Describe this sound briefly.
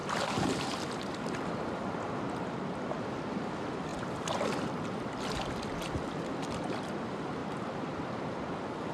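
River current rushing steadily, with three short splashing swishes as the spey-cast fly line is worked on the water.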